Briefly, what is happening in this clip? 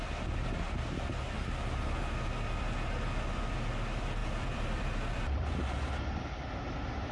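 Heavy diesel trucks idling.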